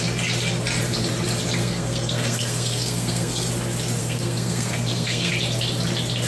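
Floured fish fillets pan-frying in a cast-iron skillet: a steady sizzle with small crackles and pops, over a steady low hum.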